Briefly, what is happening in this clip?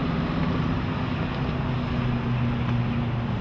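A 21-foot bowrider's MerCruiser 5.7-litre V8 sterndrive engine running at planing speed, with water rushing under the hull.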